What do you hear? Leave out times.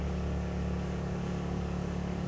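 2011 Mokai motorized kayak's single-cylinder four-stroke engine running steadily under way.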